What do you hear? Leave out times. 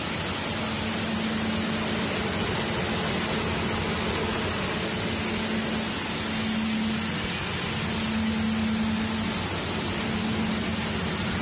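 Soybean cleaning line machinery running.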